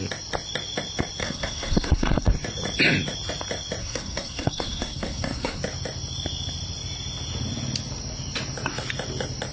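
Steady high insect trilling with a regular ticking about four times a second. A few loud low knocks come about two seconds in.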